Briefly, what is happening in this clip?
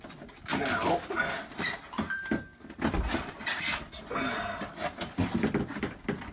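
Plastic back panel inside a Samsung refrigerator's fresh-food compartment being pried loose by hand: an irregular series of plastic clicks, knocks and creaks as its edges pop free.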